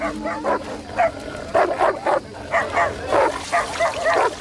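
Dogs barking in a rapid, uneven run of short barks, about three or four a second, as they confront a cobra.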